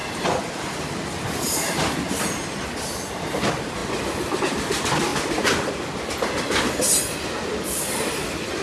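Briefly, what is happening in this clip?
Freight train of autorack cars passing close by at speed: a steady rumble from the rolling wheels, broken by irregular clicks and clanks as the wheels cross the rail.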